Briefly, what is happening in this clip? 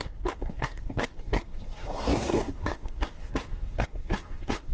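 Close-miked eating of black sesame and passion fruit seed yogurt.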